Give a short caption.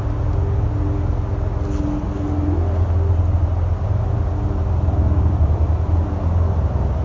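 Sikorsky UH-60M Black Hawk twin-turboshaft helicopter flying past.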